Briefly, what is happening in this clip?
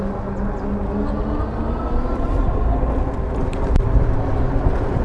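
Riding noise of a 20x4 fat-tire folding e-bike on pavement: wind rushing over the microphone and tyre rumble, with a faint steady whine.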